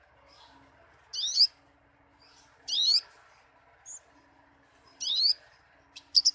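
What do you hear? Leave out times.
Male olive-backed sunbird singing vigorously.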